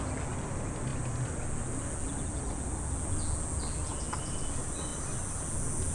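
Insects buzzing in a steady high-pitched drone, over a low background rumble, with a few faint short chirps near the middle.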